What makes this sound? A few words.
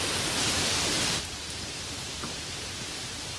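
rain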